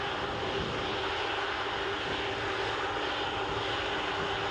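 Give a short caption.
Airbus A330-243F's two Rolls-Royce Trent 700 turbofans idling: a steady whine over a constant rushing noise.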